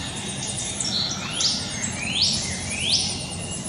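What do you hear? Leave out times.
Several songbirds singing and calling, mostly quick high notes that sweep steeply downward, repeated over and over above a steady background hiss.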